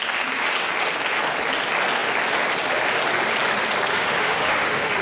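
Applause from a packed parliamentary chamber: many people clapping together in a steady, even wash of claps.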